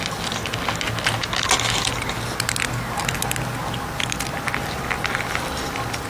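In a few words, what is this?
cat eating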